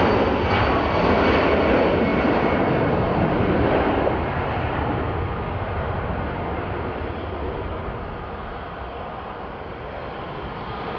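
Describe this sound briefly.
Airbus A320-family twin-engine jet airliner on its take-off run at full power.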